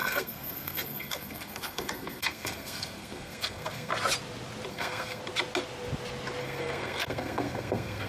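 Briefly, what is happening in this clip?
Small wooden blocks and a scraper being handled on a glued board: irregular light clicks and taps.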